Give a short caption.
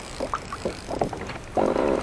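Water lapping and slapping against a plastic kayak hull, with scattered small knocks and clicks from the boat and fishing gear.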